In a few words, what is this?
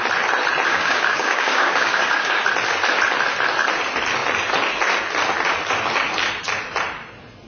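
audience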